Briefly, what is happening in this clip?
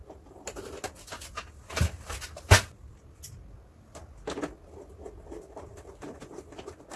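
Screwdriver driving screws back into the plastic casing of a Daikin wall-mounted air-conditioner indoor unit, with hands handling the casing: light, scattered clicks and taps.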